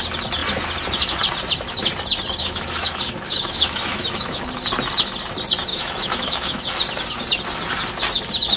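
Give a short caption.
A brood of newly hatched upgraded native chicken chicks peeping all at once.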